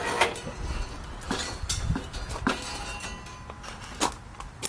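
Steel pallet lifter clinking and knocking, metal on metal, as it is lowered and settles: half a dozen sharp knocks, irregularly spaced.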